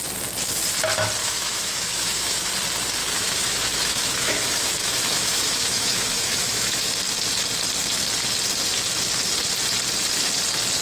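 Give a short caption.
Butter sizzling and foaming in a hot frying pan, a steady hiss with a few sharp clicks of utensils against the plate and pan.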